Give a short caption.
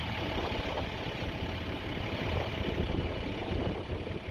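Fire truck engines idling steadily.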